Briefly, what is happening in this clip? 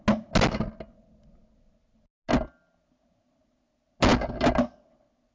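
Shotgun shots, very loud, going off in quick bursts.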